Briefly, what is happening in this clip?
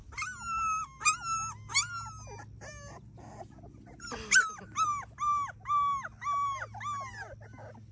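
A litter of three-week-old Labrador retriever puppies whining and crying, many short high-pitched cries overlapping.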